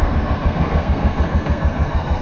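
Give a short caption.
KTM RC 200's single-cylinder engine running at low speed while riding, a low, even pulsing.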